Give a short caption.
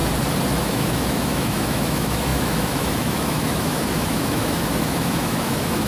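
Steady rushing of water spilling over a low concrete weir into a pool.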